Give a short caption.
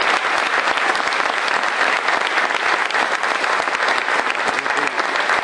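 A large audience applauding steadily: dense clapping from a full hall, in approval of a proposal just put to it.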